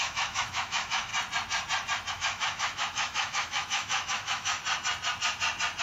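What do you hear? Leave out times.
Sound decoder of a Märklin H0 BR 94 (Prussian T 16.1) model steam locomotive playing its running sound.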